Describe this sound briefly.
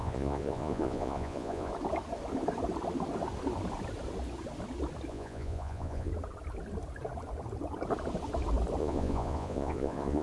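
Air bubbling out of helmet-diving helmets, heard underwater: a dense, muffled bubbling and gurgling, with low rumbles that swell and fade.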